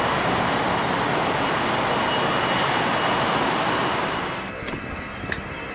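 C-5 Galaxy's General Electric TF39 turbofan engines at takeoff power as the aircraft climbs away: loud, with a steady high whine over the noise. About four seconds in it drops off sharply to a quieter background with scattered short clicks.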